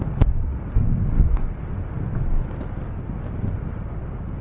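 Motorcycle on the move, with heavy wind rush on the microphone and a low rumble. A few sharp knocks come in the first two seconds.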